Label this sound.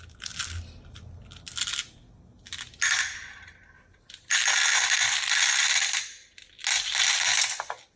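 beads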